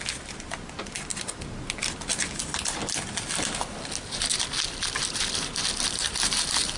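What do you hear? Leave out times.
Small clear plastic bag crinkling as it is handled and opened.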